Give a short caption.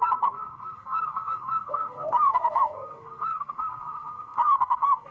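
Zebra dove cooing: a steady run of stuttering, trilled coo phrases.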